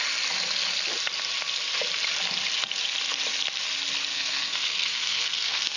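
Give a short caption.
Sliced smoked sausage sizzling steadily in a scorching-hot frying pan just after going in. A wooden spatula stirs and spreads the pieces, with scattered light scrapes and taps against the pan.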